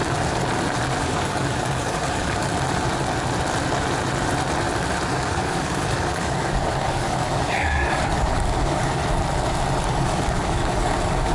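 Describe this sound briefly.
Instant ramen boiling in a saucepan on a gas hob.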